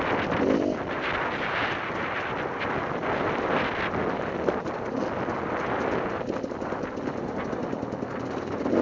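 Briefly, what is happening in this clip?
Enduro motorcycle engine heard from on board as it rides a trail: a rapid, uneven stream of firing pops.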